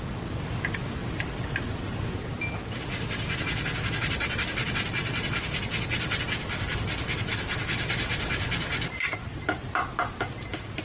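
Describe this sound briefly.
Chopsticks clinking against a glass mixing bowl of beaten egg: a few scattered clinks.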